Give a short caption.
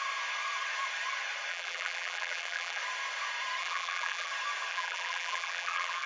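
Steady whirring hiss with a wavering whine from the SLJ900/32 mobile bridge girder erecting machine running as it carries the 900-ton box girder slowly forward.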